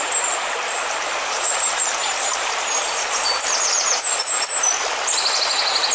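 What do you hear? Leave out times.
Shallow forest stream running over rocks and logs, a steady rushing of water.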